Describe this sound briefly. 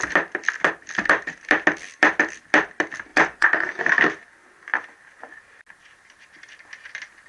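Hand tools clinking on metal as the nuts of a Triumph T120R engine's crankcase are undone. There are scattered sharp clinks and a knock.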